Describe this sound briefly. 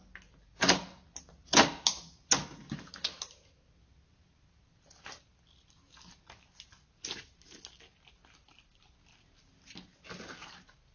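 Glossy slime squeezed, folded and stretched by hand, giving a quick run of wet pops, squelches and clicks as trapped air bursts.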